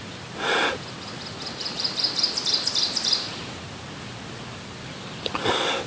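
Breath blown into a smouldering jute-rope tinder bundle to coax the ember to flame, in two short puffs: one about half a second in and one near the end. Between them a bird gives a rapid high trill lasting about two seconds.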